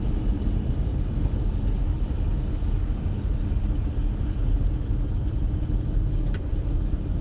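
Steady low rumble of vehicles driving on a snow-covered highway: engine and tyre noise, with a faint short tick about six and a half seconds in.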